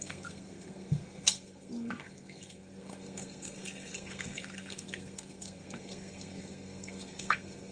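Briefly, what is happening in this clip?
A thin stream of tap water runs into a stainless steel kitchen sink, with scattered sharp clicks and knocks as whole fish are handled and cut with scissors in the sink.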